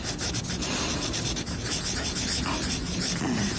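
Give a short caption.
Marker scribbling on a paper worksheet: faint, rapid back-and-forth colouring strokes.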